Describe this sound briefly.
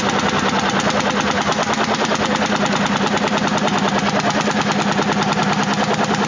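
Landini hot-bulb tractors' single-cylinder two-stroke engines running under ploughing load, a rapid, even run of exhaust beats.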